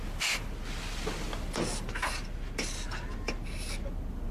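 Chalk tapping and scratching on a blackboard: one loud sharp tap about half a second in, then a few lighter taps and short scrapes about half a second to a second apart, over quiet room tone.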